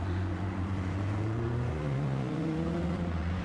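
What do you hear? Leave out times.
Cars driving off one after another, passing close by, with a steady low engine rumble.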